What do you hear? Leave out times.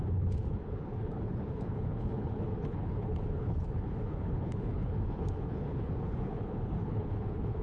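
Steady road and engine noise of a car cruising at highway speed, heard from inside the cabin, with a few faint clicks.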